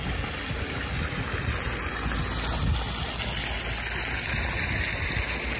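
Fountain water splashing steadily into its basin, an even rushing hiss, over a low wind rumble on the microphone with a few dull thumps.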